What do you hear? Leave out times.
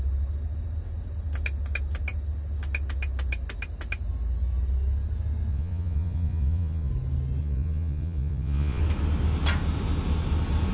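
Isuzu cabover sweeper truck's engine idling, a steady low rumble with a faint high whine, heard from inside the cab.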